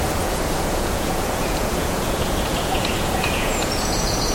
Zatolmin, Tolmin, Slovenia - Source of river Tolminka
In 2022 we have a severe drought. So no rain no water. Birds, stream in the distance and cow bell.
Lom Uši Pro, MixPre II